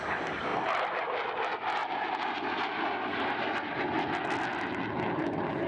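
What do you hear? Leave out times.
Lockheed Martin F-16 fighter jet's single turbofan engine heard from the ground as the jet flies its display overhead.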